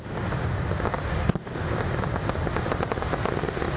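Fireworks going off: a few sharp bangs, the loudest about one and a half seconds in, over continuous crackling and a low rumble.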